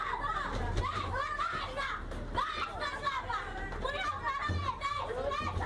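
Several people shouting and yelling over one another, high-pitched and agitated, in a brawl inside a moving city bus, with the bus's low steady rumble underneath.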